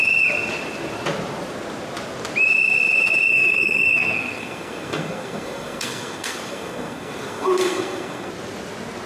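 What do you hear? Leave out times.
Swimming referee's whistle: three short blasts.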